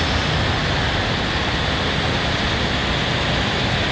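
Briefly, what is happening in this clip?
Steady city traffic noise: a continuous low rumble of car engines running close by in a stopped line of traffic.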